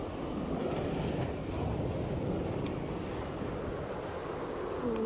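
Ocean surf surging and washing over the rocks below, a loud continuous wash without a break. A voice comes in near the end with a drawn-out, held sound.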